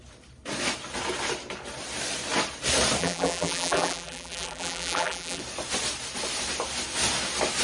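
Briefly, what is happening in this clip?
Rustling and handling noises, with scattered knocks and rubs, as items and plastic bags are packed into a cardboard box.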